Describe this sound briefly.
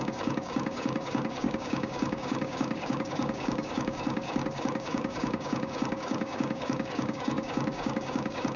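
CNC spring coiling machine forming 0.35 mm wire into compression springs at about 200 a minute.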